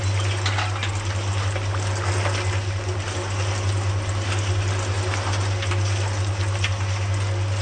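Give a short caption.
Miniature sugarcane juice press running with a steady low hum, and juice trickling from its spout into a small metal pail.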